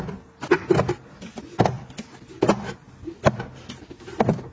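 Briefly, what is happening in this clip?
Bottled drinks, mostly plastic water bottles, being set down one after another on pull-out cabinet shelf trays.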